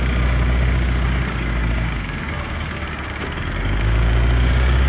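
Vehicle engine running steadily with a low hum, easing quieter from about one and a half seconds in and coming back up near the end.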